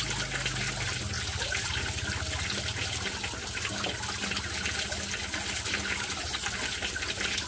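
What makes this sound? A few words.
water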